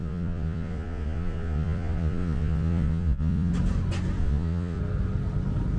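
Street traffic, with a motor vehicle engine running close by as a steady low hum. Two short hisses come a little past the middle.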